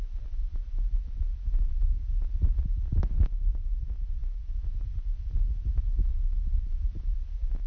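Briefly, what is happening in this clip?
Wind buffeting a phone's microphone outdoors: a loud, uneven low rumble with frequent knocks and pops.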